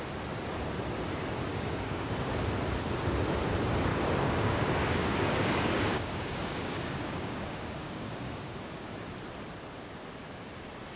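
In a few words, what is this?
surf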